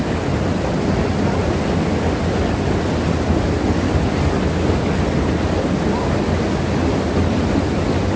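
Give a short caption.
Waterfall: a steady roar of falling water, even and unbroken throughout.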